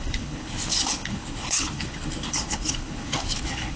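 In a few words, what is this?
trading cards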